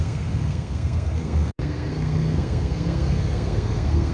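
Steady low rumble of street traffic mixed with the hiss and crackle of satay skewers sizzling over a charcoal grill. The sound cuts out for an instant about one and a half seconds in.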